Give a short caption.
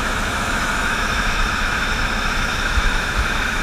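Semi truck's diesel engine running steadily at low speed, heard from inside the cab while the tractor-trailer reverses.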